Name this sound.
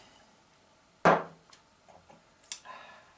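pouring liquor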